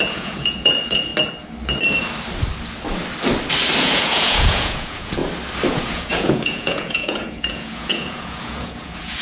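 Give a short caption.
Kitchenware being handled on a stainless steel counter: a coffee mug with a metal spoon in it clinking, and plastic tubs knocking.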